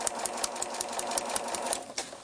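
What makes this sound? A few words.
sewing machine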